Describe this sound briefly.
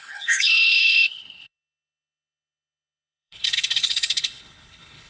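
Red-winged blackbird calling and singing.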